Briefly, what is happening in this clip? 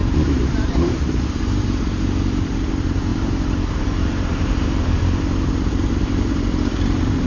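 Honda Hornet's inline-four motorcycle engine running at low, steady revs.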